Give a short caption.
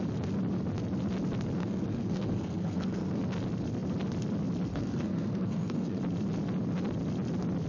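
Boeing 737-900's CFM56-7B jet engines at takeoff thrust during the takeoff roll, heard from inside the passenger cabin: a loud, steady noise with a low hum.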